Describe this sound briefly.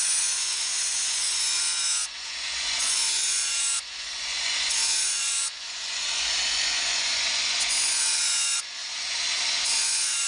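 Angle grinder sharpening the cutting edge of a Flymo rotary mower blade.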